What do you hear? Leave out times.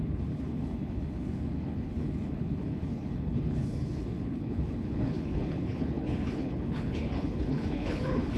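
Comeng electric multiple-unit train running at speed, heard from inside the carriage: a steady rumble of wheels and running gear on the track.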